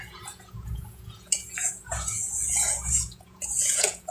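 Long spatula stirring thick, boiling jaggery syrup in a metal pan: irregular scrapes and wet bubbling, busiest from about one and a half seconds in.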